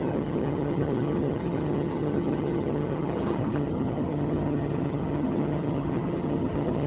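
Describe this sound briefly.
Steady running-vehicle noise.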